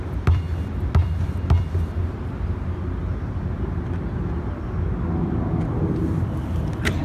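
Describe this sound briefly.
A basketball bouncing on a concrete court.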